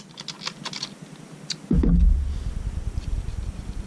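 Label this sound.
cordless driver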